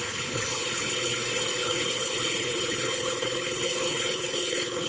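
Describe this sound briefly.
Motorcycle engine running at road speed under a steady rush of wind on a helmet-mounted camera.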